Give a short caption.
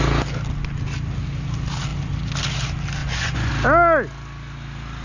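A heavy engine runs steadily.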